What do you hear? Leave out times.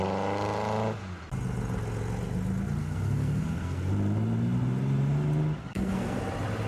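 A series of classic cars accelerating hard away from a junction, one after another, in separate cut-together passes, among them a Porsche 911 Turbo and an open hot rod. In each pass the engine note climbs and drops back at each gear change.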